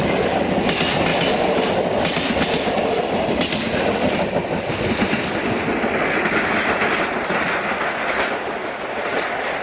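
Class 614 diesel multiple unit running past close by: a loud, steady rumble of wheels on rails with clusters of clickety-clack as its wheels cross rail joints.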